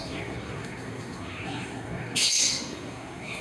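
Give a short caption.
Caged lovebirds calling.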